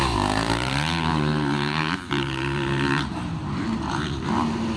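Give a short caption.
Motocross dirt bike engines revving hard and easing off over and over as the bikes ride the dirt track, the pitch climbing and dropping with each burst of throttle.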